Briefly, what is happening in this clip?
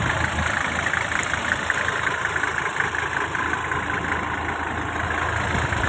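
1990 Toyota Land Cruiser engine idling steadily with an even mechanical clatter.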